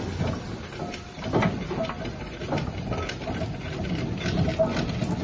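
Steam traction engine driving slowly past: its engine and gearing give irregular knocks and clanks over a steady low rumble, with sharp knocks near the start and about one and a half seconds in.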